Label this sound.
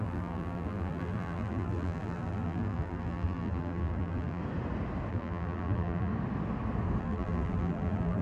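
traffic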